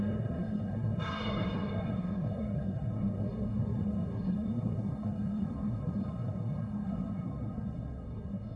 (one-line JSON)
{"title": "paris, chapelle sainte-marie, clock bell", "date": "2009-12-12 12:57:00", "description": "the hour clock of the church, recorded on the street. In the background a sonoric constant traffic noise\ninternational cityscapes - social ambiences and topographic field recordings", "latitude": "48.86", "longitude": "2.36", "altitude": "44", "timezone": "Europe/Berlin"}